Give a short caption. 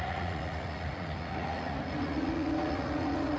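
Steady mechanical hum with a thin whining tone, growing slowly louder.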